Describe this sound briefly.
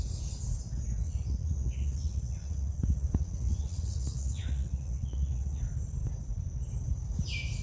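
Tropical forest ambience: insects keep up a steady high-pitched drone while birds give short downward-sliding whistled calls several times, over a continuous low rumble.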